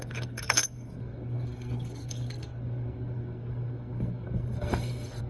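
Metal clinking of a socket wrench on the rocker arms and valvetrain parts of a Pontiac 455 V8, a few sharp clinks with the loudest about half a second in, then light scraping and a short rustle near the end, over a steady low hum.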